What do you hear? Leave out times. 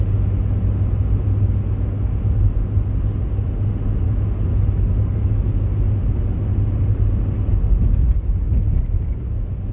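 Car driving on a wet road.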